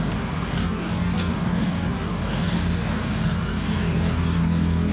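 A steady low engine hum over a constant background hiss, growing a little louder near the end.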